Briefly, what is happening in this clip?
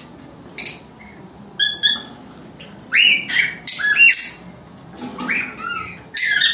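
A cockatiel's first singing: bursts of short chirps, whistles and squawks.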